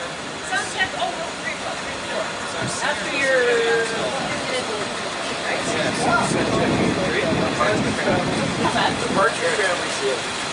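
A bus engine idling steadily, with people talking in the background.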